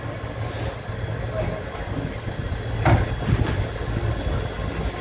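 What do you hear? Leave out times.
Electric locomotive E68066 moving slowly on shunting duty, growing louder as it approaches.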